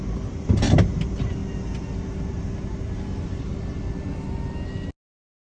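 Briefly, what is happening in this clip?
Car engine and low cabin rumble heard from inside the car as it creeps into a parking space and stops, with a few sharp clicks.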